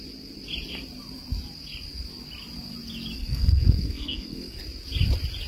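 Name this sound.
insects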